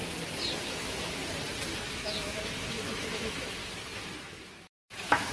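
Vegetables sizzling steadily in hot oil in a large iron karahi over a wood fire, with a constant hiss. It fades and cuts out briefly near the end.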